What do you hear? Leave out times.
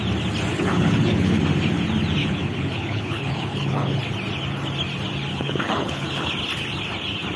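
A large flock of young chicks peeping continuously, a dense high-pitched chorus.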